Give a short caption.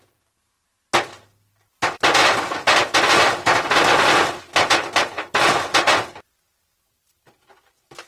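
Lumps of raw clay dropped into a metal trough, clattering on the metal in a dozen or so separate throws.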